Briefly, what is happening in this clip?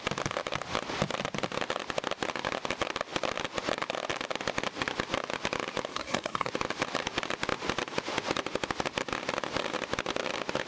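Fireworks finale: a rapid, unbroken barrage of aerial shell bursts and crackling, many reports overlapping with no pause.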